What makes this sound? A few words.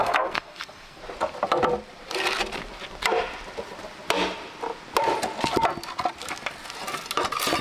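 bamboo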